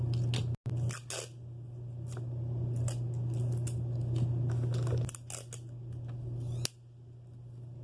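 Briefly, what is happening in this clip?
Gift-wrapping handling sounds: wrapping paper rustling and sticky tape being pulled and torn, in short scratchy bursts over a steady low hum.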